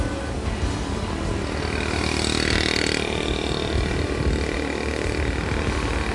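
Small motorcycle engine running steadily while riding along a road, heard from on the bike, under a low rumble of wind and road noise. A brief brighter hiss comes about one and a half to two and a half seconds in.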